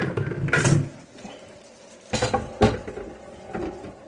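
Kitchen cookware clattering: a glass pan lid being handled and set down, with a few short knocks and clinks in two main clusters, about a second in and again around two and a half seconds in.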